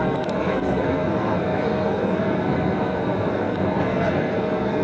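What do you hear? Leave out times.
Steady drone inside the cabin of a taxiing Embraer 170 jet, its twin engines at idle with the cabin air running, a constant hum running through it.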